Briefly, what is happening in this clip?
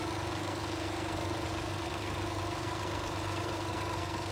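A 1996 Honda Acty truck's small three-cylinder engine idles steadily.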